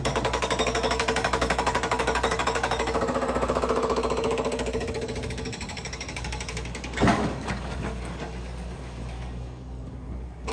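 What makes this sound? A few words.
hydraulic breaker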